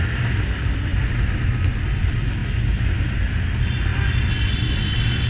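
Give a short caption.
Motorcycle engines revving.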